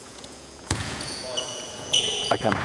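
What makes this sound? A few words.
basketball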